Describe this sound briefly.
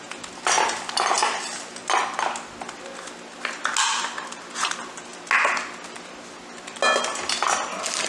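Plastic bag of rice flour crinkling and rustling in irregular bursts as it is handled and tipped, with a few sharp knocks.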